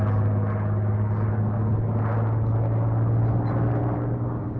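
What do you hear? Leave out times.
North American P-51D Mustang's Packard Merlin V-12 engine and propeller running at high power through an aerobatic manoeuvre overhead.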